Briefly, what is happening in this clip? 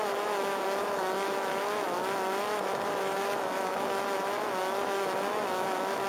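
Parrot Disco drone's electric motor and pusher propeller whining steadily in flight, the pitch wavering slightly up and down, over a steady hiss.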